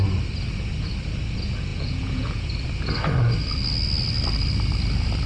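Insects trilling steadily in one high thin tone, stronger in the second half, with a brief low call-like sound about three seconds in.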